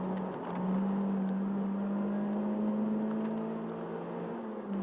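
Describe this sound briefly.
Toyota Celica's engine heard from inside the cabin under hard driving.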